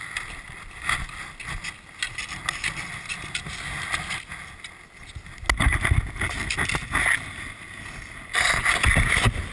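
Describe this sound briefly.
Cross-country skis sliding and swishing over snow in uneven strides, with scattered sharp clicks and knocks.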